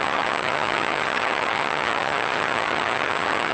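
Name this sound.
camera hiss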